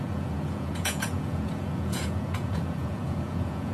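Metal parts of a steel clothing rack clinking together during assembly: two sharp clinks about a second in, then a brief scrape and a few lighter ticks.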